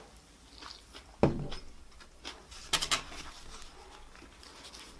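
Handling sounds as a burger is picked up off a wooden board and turned over in the hands, with a low thump about one and a half seconds in and a brief crackle about three seconds in.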